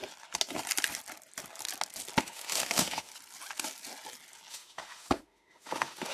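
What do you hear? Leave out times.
Bowman baseball card packs being ripped open, their wrappers tearing and crinkling in four long bouts with short pauses between.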